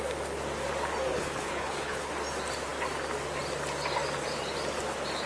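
Small birds chirping faintly and intermittently over a steady outdoor background hiss.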